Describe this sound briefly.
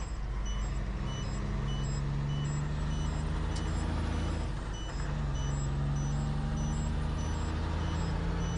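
Kenworth truck's diesel engine pulling a loaded trailer away from a standstill, its pitch climbing and dropping several times as it works up through the gears. A rapid high beeping repeats throughout.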